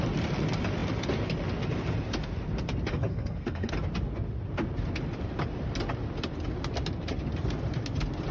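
Hail and heavy rain pelting a car's roof and windshield, heard from inside the cabin: a dense, steady rush with many sharp, irregular clicks of stones striking.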